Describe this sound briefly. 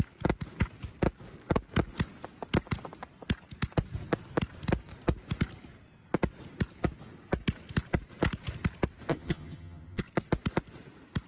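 Aerial fireworks firing in rapid succession.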